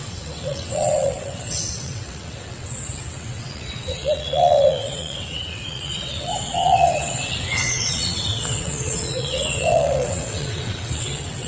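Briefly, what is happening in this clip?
Forest birdsong.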